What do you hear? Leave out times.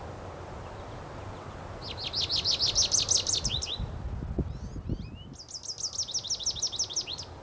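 European goldfinch singing.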